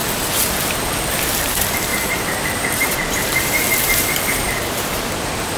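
Soft scrapes and rustles of a garden fork and hands working loose, mulched soil, with a few faint ticks, over a steady high hiss of insects and a thin high tone that comes and goes.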